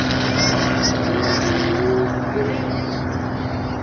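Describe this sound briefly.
Small tour helicopter lifting off and flying away: a steady rotor and engine drone with several low tones.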